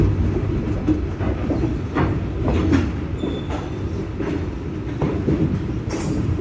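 Freight train of covered hopper cars passing close by: a steady rumble of steel wheels rolling on the rails, with irregular clanks and knocks from the cars.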